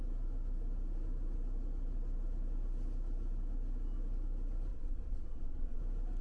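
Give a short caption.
A city bus driving along, heard from inside its cabin: a loud, steady low rumble of engine and road with a faint constant hum over it.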